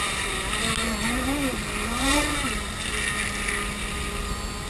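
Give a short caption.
Electric RC catamaran's 1700KV brushless motor on 6S, a faint whine that rises and falls in pitch as the boat runs across the water.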